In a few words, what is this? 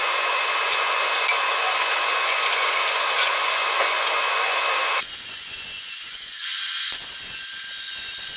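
angle grinder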